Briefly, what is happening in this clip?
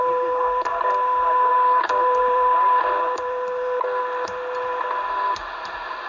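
WWV time-signal broadcast on 10 MHz, heard through a Yaesu FT-991 transceiver.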